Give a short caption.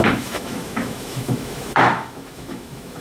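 A string of irregular knocks, clicks and bumps as a briefcase is handled on a table and opened.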